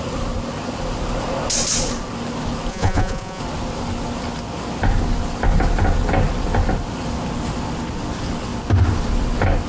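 Soft knocks and taps as a gloved hand sets slices of sausage and Spam into a Staub enamelled cast-iron pan, the loudest knock about nine seconds in. A brief rustle comes about one and a half seconds in, over a faint steady hum.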